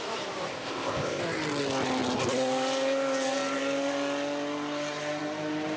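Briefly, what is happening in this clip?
Several F2/F3 single-seater race cars with V6 engines, one after another, braking and downshifting into a chicane. Their engine notes drop sharply in pitch several times, and in between they climb slowly again as the cars pull away.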